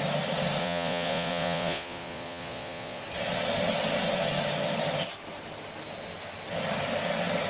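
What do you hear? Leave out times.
Canister vacuum cleaner running.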